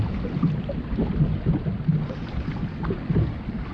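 Wind buffeting the microphone, with small waves lapping and slapping irregularly against a bass boat's hull.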